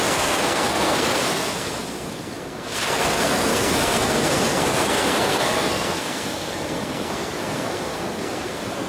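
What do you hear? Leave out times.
Sea surf breaking on a beach: a steady wash of waves with several louder surges.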